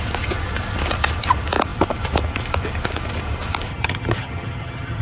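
Light clicks and taps at irregular intervals over a low steady hum: hands working the ignition key and dashboard switches inside a car.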